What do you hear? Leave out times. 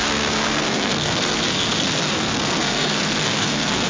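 UH-72 Lakota helicopter's twin turboshaft engines running with the rotor turning: a loud, steady turbine whine and rotor noise.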